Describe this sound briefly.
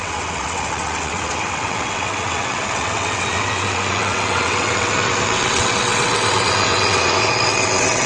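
Two DB class 218 diesel-hydraulic locomotives with MTU 12V 956 TB 11 V12 engines pulling away under power with an Intercity train.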